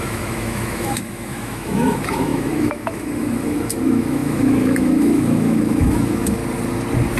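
Plastic 20-litre water jars being handled, with several sharp clicks and knocks, over a steady motor hum that swells in the middle.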